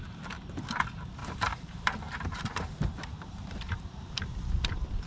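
Irregular clicks and knocks of fishing gear being handled on a boat deck, over a steady low rumble.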